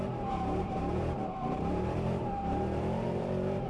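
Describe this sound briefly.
Drift car's engine revving high and dropping away again and again through a run of drifts, with tyres squealing as the car slides sideways.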